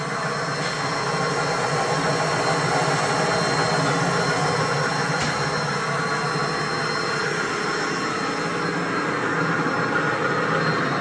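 Biro 3334 fixed-head meat band saw running with no blade fitted: its 3 hp three-phase electric motor and the saw wheels give a steady, even hum, running nice and quiet.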